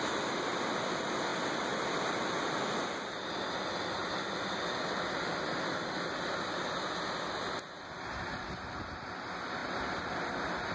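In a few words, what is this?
machinery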